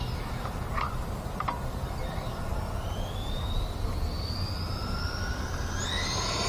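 Team Associated DR10 electric RC drag car's motor and gears whining, the pitch rising steadily as it accelerates toward the microphone, over a low wind rumble on the mic. The slipper clutch is slipping and costing power.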